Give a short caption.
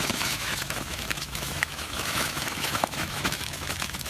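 Crinkling and rustling of plastic snack-cake wrappers as a troop of macaques grabs and handles them, with many small crackles and clicks.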